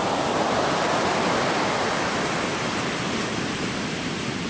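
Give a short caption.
Ocean surf breaking and washing up a sandy beach.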